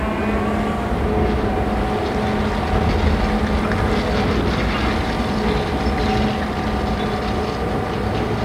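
Construction-site machinery running steadily: the engines of a crawler excavator digging and a dump truck being loaded, one continuous mechanical hum with a few steady tones.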